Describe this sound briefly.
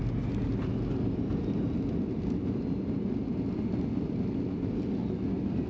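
Boeing 757 cabin noise as the airliner rolls on the ground after landing: a steady low rumble of the engines and the airframe.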